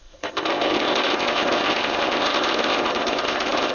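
Bernina B 770 Quilters Edition sewing machine stitching steadily at speed on a short stitch length, with rapid, even needle strokes. It starts about half a second in.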